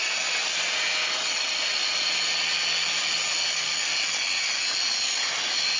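Angle grinder running steadily under load, its disc grinding down the high spots of a 6010 stick-weld root pass on thick-walled steel pipe. A steady whine sits over the grinding noise.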